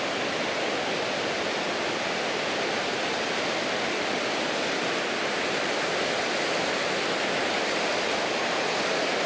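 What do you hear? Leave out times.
Steady rush of a waterfall running full after plenty of water.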